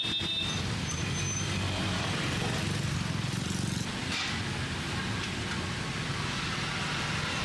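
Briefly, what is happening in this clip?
Steady street traffic noise: the engines of passing vehicles running, a low rumble under a general hiss.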